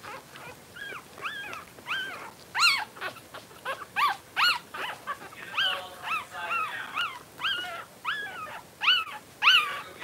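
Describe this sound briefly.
Newborn Cavalier King Charles spaniel puppies crying.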